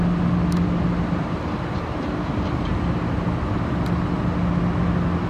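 Steady outdoor machinery hum over a broad rumble. The low hum fades for a couple of seconds midway, then comes back.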